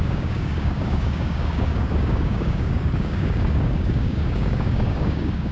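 Wind buffeting the microphone aboard a Yamarin 63 DC motorboat under way, mixed with the rush of water along the hull: a loud, steady noise without breaks.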